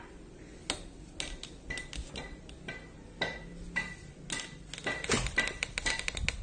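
Irregular light clicks and knocks from hands handling a metal-and-glass egg incubator, some with a brief metallic ring. They come closer together and louder in the later half.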